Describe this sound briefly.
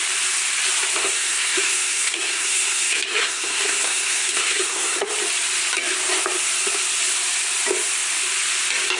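Chopped meat sizzling in hot oil and garlic in a large aluminium pot, with a steady frying hiss. A metal spatula scrapes and knocks against the pot over and over as the meat is stirred.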